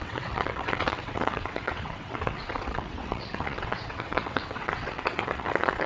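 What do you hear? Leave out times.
Rain falling on shallow floodwater: an even wash of noise dotted with many irregular, sharp drop ticks and splashes.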